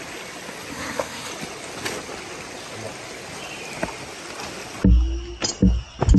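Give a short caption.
Steady rushing of a shallow, rocky jungle stream.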